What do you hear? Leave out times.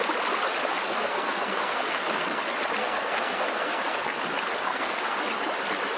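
Shallow stream rushing over rocks, with splashing as a skinned crocodile carcass is rubbed and rinsed in the current.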